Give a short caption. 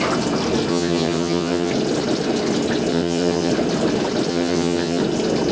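Thick paneer and chickpea gravy simmering in a steel kadai on a gas flame: a steady bubbling, with small pops.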